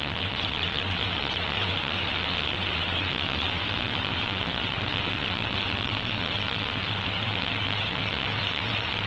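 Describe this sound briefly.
Steady outdoor hiss with a low, constant hum, as picked up by a nest-cam microphone, and faint bird chirps in it.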